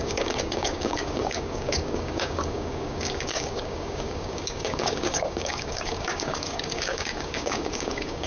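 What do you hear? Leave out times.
Pit bull terrier mixes biting and chewing small dry food pieces taken from a hand: sharp, irregular crunches and teeth clicks, some of them much louder than the rest.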